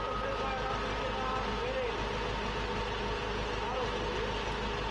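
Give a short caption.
A truck engine idling steadily, with people talking in the background. The background sound changes abruptly several times.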